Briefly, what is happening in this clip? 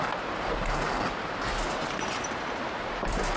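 Strong wind gusting against a small A-frame tent, the tent fabric flapping and snapping in uneven swells, with low rumbles where gusts buffet the microphone.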